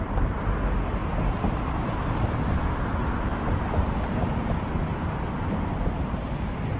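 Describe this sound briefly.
Steady city road traffic.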